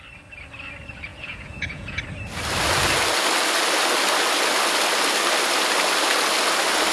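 Rushing water cuts in suddenly about two and a half seconds in, a loud, steady, even rush. Before it there is only a faint low rumble with a few short high chirps.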